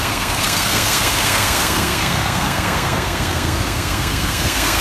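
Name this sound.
wind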